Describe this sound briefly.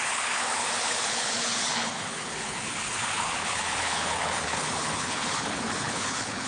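Street traffic on wet, slushy asphalt: cars and trolleybuses passing with a steady hiss of tyres on the wet road.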